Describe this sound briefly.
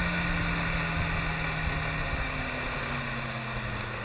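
Mondial SMX Enduro motorcycle engine heard from the handlebars while riding at speed, with wind rush on the microphone.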